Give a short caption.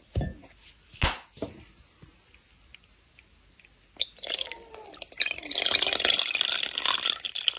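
Batter being mixed by hand in a mixing bowl.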